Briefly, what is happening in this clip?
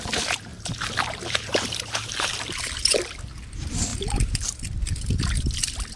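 Shallow water splashing and sloshing in irregular bursts as a white bass is put on a stringer and boots wade at the water's edge.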